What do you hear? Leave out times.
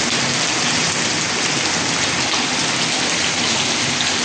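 Heavy rain falling steadily onto standing water on flooded ground, with a few single louder drop hits close by.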